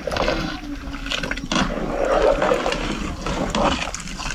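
Soft, irregular sloshing and splashing as a hand stirs rice in a large pot of water, with a few light knocks.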